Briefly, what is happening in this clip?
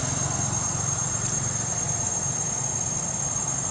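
Road traffic.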